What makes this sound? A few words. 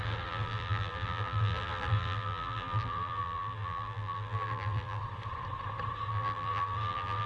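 wind noise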